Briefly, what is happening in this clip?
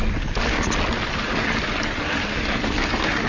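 Wind buffeting the microphone over a mountain bike rolling across a rocky dirt trail, its tyres crunching on gravel and rock with frequent small clicks and rattles.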